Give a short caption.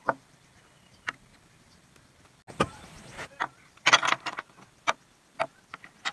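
Small wooden model-tractor parts being set down one by one on a wooden workbench: scattered light clicks and knocks, with a couple of brief rustles as pieces are handled.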